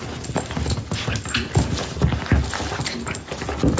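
A small dog's paws and claws tapping and scuffing irregularly on a leather sofa as it paws and lunges at a conure in play, growing busier about half a second in.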